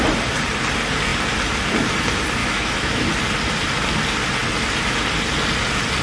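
Steady hiss of food sizzling in a frying pan over a gas flame.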